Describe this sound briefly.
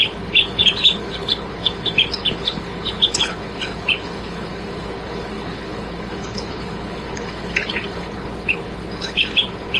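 Ducklings peeping.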